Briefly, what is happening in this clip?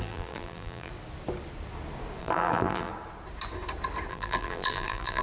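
Clicks, taps and knocks of the Creality CP-01's tool-head module being handled and swapped, the 3D-printing head giving way to the laser engraving module.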